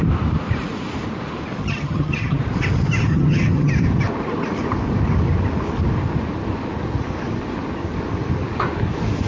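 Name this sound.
wind noise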